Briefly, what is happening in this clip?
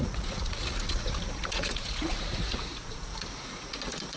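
Clicks and knocks of fishing rods, a reel and gear being handled on the molded deck of a small round boat.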